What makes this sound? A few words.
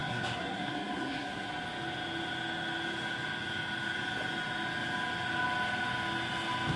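machinery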